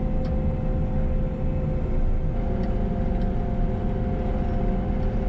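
John Deere combine heard from inside the cab: a steady engine drone with steady whining tones on top. It cuts off suddenly near the end.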